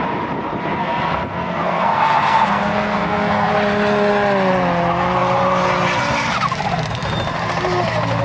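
Drift car engines revving hard while the tyres squeal and skid sideways through a corner. The engine pitch rises and falls as the throttle is worked, over a constant hiss of tyre noise.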